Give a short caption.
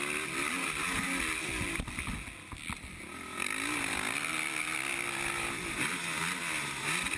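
450-class racing quad's single-cylinder four-stroke engine, repeatedly revving up and backing off as the rider works the throttle through turns and straights.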